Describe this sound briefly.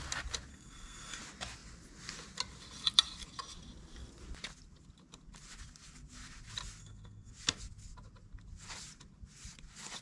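Small clicks, snips and scrapes of pliers cutting and handling insulated copper wire, and of wires being worked into a junction box, in irregular bursts. A faint low hum runs underneath.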